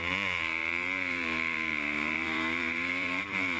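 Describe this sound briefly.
Honda CRF250 single-cylinder four-stroke motocross engine with a Yoshimura exhaust, ridden hard on a dirt track. Its pitch rises and falls over and over with throttle and gear changes, and it is loudest in two long full-throttle pulls.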